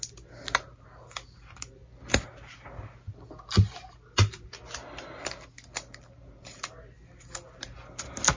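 Sticky tape being handled, pulled and rolled into loops: scattered sharp clicks and crackles.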